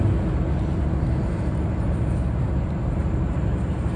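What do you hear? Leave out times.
Car engine and road noise heard from inside the cabin while driving.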